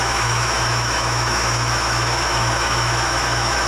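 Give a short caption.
Alexander Model 3A pantograph engraving machine running, its spindle cutter engraving a watch dial chapter ring into a metal blank.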